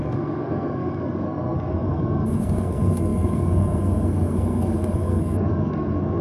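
Boeing 737 taxiing, heard from inside the cabin: the jet engines' steady low drone and cabin noise, with no distinct events.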